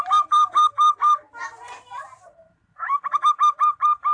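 Female zebra dove (perkutut) calling: two quick runs of short, hooked cooing notes, about five a second, the second run starting about three seconds in.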